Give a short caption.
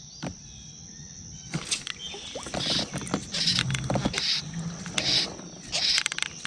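Fly line being stripped in by hand through the rod guides.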